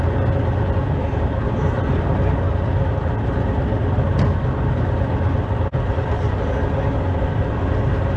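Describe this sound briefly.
Small boat's outboard motor running steadily at trolling speed: a constant low drone with a faint hum above it.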